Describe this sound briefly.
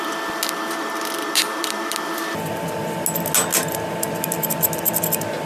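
Small stainless steel parts clinking and tapping against a steel welding table as they are handled and set down: scattered light metallic clicks, in small clusters, over a faint steady hum.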